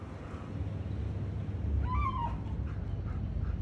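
A Siberian husky gives one short, high whine about two seconds in, lasting about half a second and dipping in pitch at the end.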